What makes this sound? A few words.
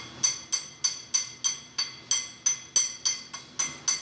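hammer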